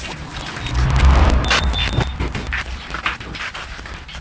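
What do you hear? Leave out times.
Shop handling noise.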